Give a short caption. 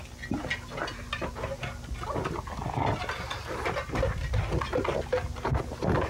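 Pugs breathing, snuffling and panting right at the microphone.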